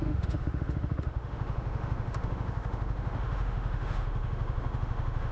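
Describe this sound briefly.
Honda CBR125R single-cylinder four-stroke engine with an aftermarket Ixil Hyperlow exhaust, heard from the rider's seat.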